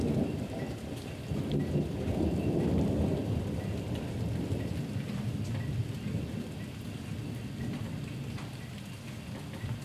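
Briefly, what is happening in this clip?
Thunder rolling over steady rain.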